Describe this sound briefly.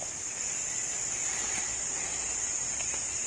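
Steady, high-pitched insect chorus without a break.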